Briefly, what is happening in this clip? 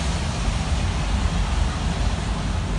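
Gusty wind from an approaching typhoon howling through a window gap: a steady rushing with a heavy low rumble of wind buffeting the microphone.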